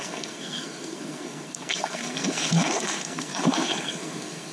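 Landing net moving in shallow water, with light sloshing and a few soft splashes.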